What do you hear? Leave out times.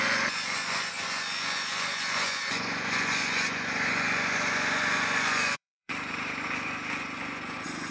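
Electric angle grinder with a flap sanding disc grinding down and smoothing carved wood: a steady motor whine under the scraping of the disc on the wood, which shifts in pitch as the pressure changes.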